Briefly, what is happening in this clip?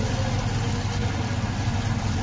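Blended garlic, shallot and chili paste sizzling in hot oil in a wok as a silicone spatula stirs it, over a steady low hum.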